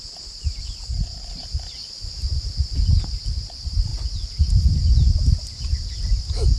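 Steady high-pitched drone of an insect chorus, with intermittent low rumbling on the microphone.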